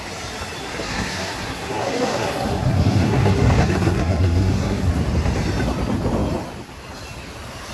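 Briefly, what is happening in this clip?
Double-stack intermodal freight cars rolling past at close range: a steady rumble of steel wheels on rail, with recurring clicks and light squeals from the wheels.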